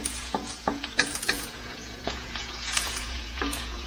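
Wooden spatula scraping and knocking against a stainless steel wok while stirring shrimp: irregular clicks and taps, a few a second, over a light hiss.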